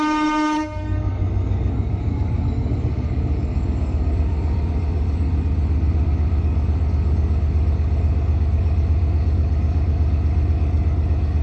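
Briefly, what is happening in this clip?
A diesel locomotive's horn sounds.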